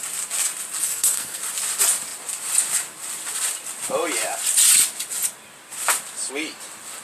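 Clear plastic wrapping on bow staves being cut and pulled open by hand: irregular crinkling and crackling, with sharp snaps of the plastic.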